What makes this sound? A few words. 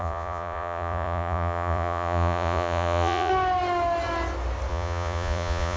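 freight train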